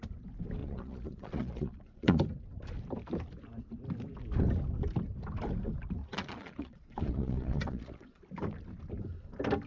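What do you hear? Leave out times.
Wind buffeting the microphone and choppy sea water sloshing and slapping against a small open boat's hull, with scattered knocks throughout.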